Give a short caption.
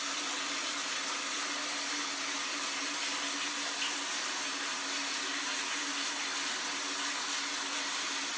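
Water running steadily from a bathroom tap, a constant rush with a low hum under it.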